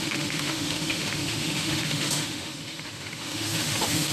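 A large meatball and a piece of tofu deep-frying in a pot of hot oil, the oil sizzling with many small crackling pops. There is a sharp click a little past halfway, and the sizzle fades quieter for about a second before coming back.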